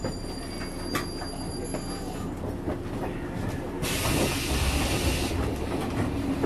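A JR 115-series electric train stands at a platform, running with a steady low hum and scattered light clicks. About three and a half seconds in comes the loudest sound: a burst of compressed-air hiss lasting about a second and a half.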